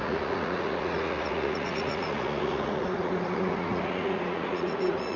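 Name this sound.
lapwing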